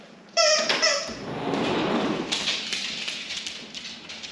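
A sliding glass patio door being slid open: a short squeal about half a second in, then a rolling rumble for a couple of seconds that slowly fades.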